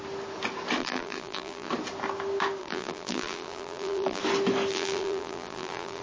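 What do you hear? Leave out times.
Cardboard packaging being handled on a wooden desk: a box lifted, turned and set down and its inner tray slid out, with many short scrapes, taps and knocks. Under it runs a steady, single-pitched hum from a loud boiler.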